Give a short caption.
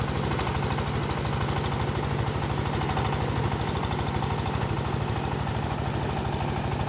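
Single-cylinder diesel engine running steadily, driving a rice thresher as bundles of paddy are fed into its drum.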